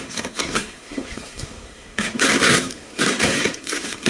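Box cutter slicing through the packing tape on a cardboard box in a few short scraping strokes, with knocks and rubbing of the cardboard in between.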